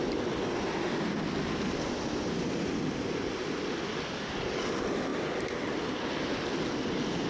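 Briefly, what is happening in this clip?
Rough storm surf breaking and washing up a sandy beach.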